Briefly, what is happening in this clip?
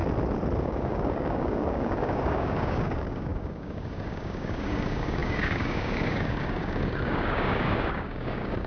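Paramotor flight.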